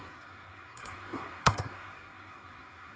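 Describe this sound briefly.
Scattered clicks of a computer mouse and keyboard, faint over a steady hiss.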